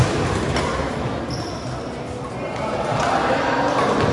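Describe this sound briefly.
Badminton rallies in a large gym: sharp racket strikes on the shuttlecock come at irregular intervals, mixed with indistinct chatter from people courtside, echoing in the hall.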